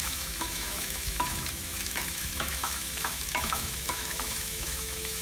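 Wooden spatula stirring and scraping diced carrots, shallots and dried chillies around a frying pan, over a low sizzle of oil on a medium flame. Irregular scrapes and taps, the sharpest about three seconds in.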